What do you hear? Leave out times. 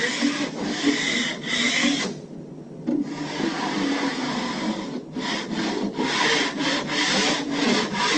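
Steel drywall knife scraping joint compound along a plasterboard joint in quick repeated strokes.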